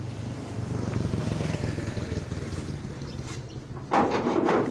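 A motor vehicle's engine running, swelling as a vehicle passes and then easing. Near the end come two loud thumps about half a second apart as packs of Rockwool insulation are shoved about in the pickup's metal bed.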